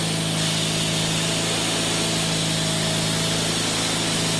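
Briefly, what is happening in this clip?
Wood-Mizer portable band sawmill at work: its engine runs steadily while the band blade saws along a log, a constant mechanical noise throughout.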